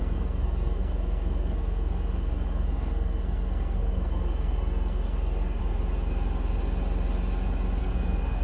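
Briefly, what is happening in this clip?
Mercedes-Benz Actros truck's diesel engine running steadily with its loader crane's hydraulics working as the crane lifts a load.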